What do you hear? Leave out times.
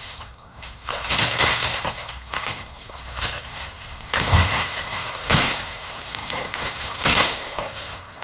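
A dog pulling and gnawing at branches in a pile of brush and ivy: irregular rustling, crackling and snapping of twigs and dry leaves.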